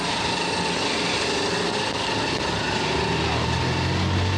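A motor vehicle engine running, growing louder in the second half, with a few short clicks.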